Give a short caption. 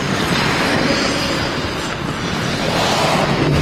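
Many figure skates' blades gliding and scraping across the ice at once, a steady hissing rush.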